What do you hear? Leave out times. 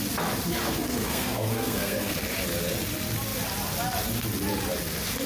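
Frozen pork belly slices sizzling steadily on a foil-lined grill pan, with a few sharp clicks of metal tongs as the slices are moved.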